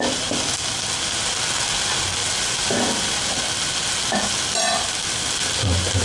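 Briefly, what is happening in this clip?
Shallots, tomato pieces and ground spices sizzling in hot oil in a pan, a steady hiss, while a spoon stirs and knocks and scrapes against the pan many times.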